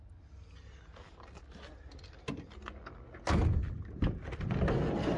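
Ford Transit van door being opened by its handle: a loud clunk of the latch releasing about three and a half seconds in, a second knock just after, then a longer rough noise as the door comes open.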